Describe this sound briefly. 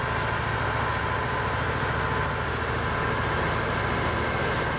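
Class 66 diesel locomotive hauling a long train of loaded coal wagons past.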